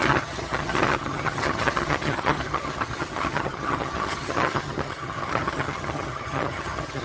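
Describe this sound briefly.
Strong wind buffeting the phone's microphone aboard a speedboat running fast over open water, with the rush of the hull and spray and the boat's motor beneath it.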